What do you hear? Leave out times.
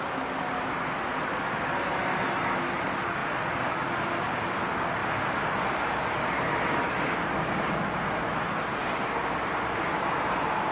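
Jet engines of an Airbus A380 at takeoff power.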